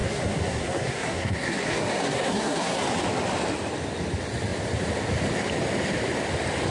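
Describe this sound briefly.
Small sea waves washing in and breaking over a rocky shoreline: a steady wash of surf that swells a little as each wave comes in.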